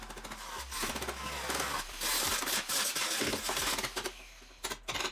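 Hammer striking a chisel driven into the spot-welded seam of a steel car body panel, splitting the panel apart: a fast metallic clatter of strikes, densest in the middle, then separate blows near the end.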